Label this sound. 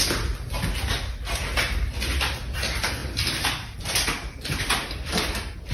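footsteps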